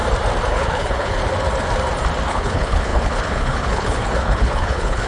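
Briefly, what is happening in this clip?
Steady road noise from inside a moving road vehicle: a deep tyre-and-engine rumble under a broad hiss.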